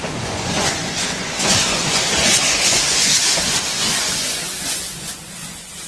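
Steam locomotive hissing steam. The hiss swells about two seconds in and dies away near the end.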